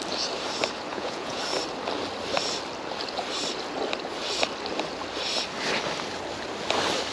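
Shallow river water flowing and rippling over stones, a steady wash with scattered small splashes and ticks.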